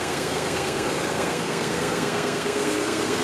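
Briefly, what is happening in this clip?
Tractor engine running steadily at low revs as the tractor moves slowly along.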